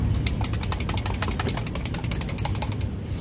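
Eggs being beaten fast in a small metal cup: a rapid, even run of clicks from the utensil striking the cup, about ten a second, which stops about two and a half seconds in.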